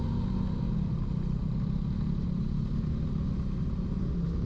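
Motorcycle engine running steadily at cruising speed on a dirt road, heard from the bike itself as a dense, unbroken low rumble.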